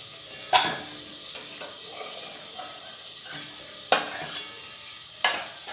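Metal spatula scraping and knocking against a steel kadai while lifting out fried fish, over the steady sizzle of hot mustard oil. Five sharp clatters, the longest and loudest near the end.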